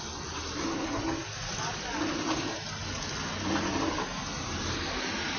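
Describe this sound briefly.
Floodwater running down a city street in a steady rush, with faint voices in the background.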